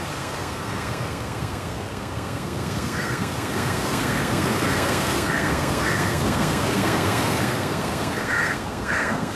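Ocean surf breaking on a beach, a steady rush of waves, with crows cawing in short repeated calls. The caws come in a run from about two and a half seconds in and again near the end.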